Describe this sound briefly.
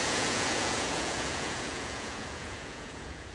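WashTec SoftCare2 Pro rollover car wash running.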